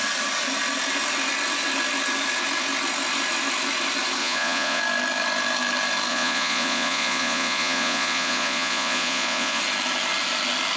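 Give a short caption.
Electric angle grinder switched on, spinning a tin can on its spindle inside a frying pan.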